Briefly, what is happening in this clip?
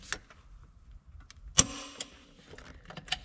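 Click-type torque wrench ratcheting on the primary clutch bolt.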